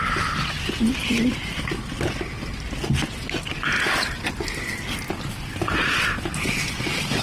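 Strawberry leaves rustling as a hand moves through the plants: a few short, faint brushing sounds, the clearest about four and six seconds in.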